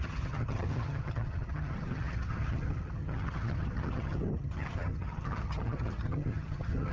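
Heavy wind buffeting on the microphone during a fast downhill mountain-bike descent, over a constant low rumble from the bike on the rough track.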